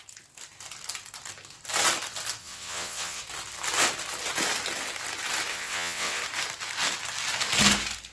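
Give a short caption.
Thin clear plastic packaging crinkling in irregular bursts as a large bag is handled and opened and small plastic sachets of diamond-painting drills are tipped out of it.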